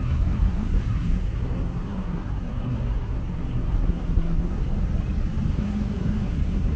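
Busy street traffic: car engines running past in a steady low rumble.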